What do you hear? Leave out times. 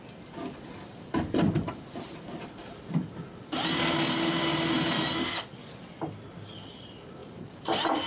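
Cordless drill running in short bursts.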